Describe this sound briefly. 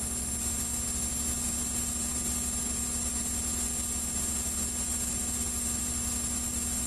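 Steady hiss with a low electrical hum and a thin high whine, unchanging throughout: the background noise of a silent film's transfer, with no sound from the scene itself.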